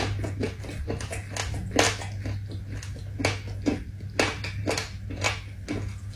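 Scattered short wet smacks and clicks of eating and of fingers working soft food, at irregular intervals, over a steady low hum.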